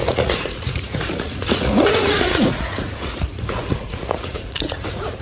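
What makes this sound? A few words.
toddler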